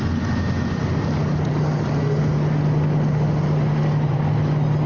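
Formation of military helicopters (AH-64 Apache, AS565 Panther, EC725 Caracal and AS332 Super Puma) flying past: a loud, steady rotor and engine drone with wind on the microphone. The low hum in it shifts a little higher about a second in.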